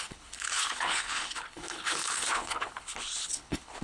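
Paper rustling and crinkling as the pages of a Gunpla model kit's instruction booklet are turned and smoothed flat by hand, in three short bursts.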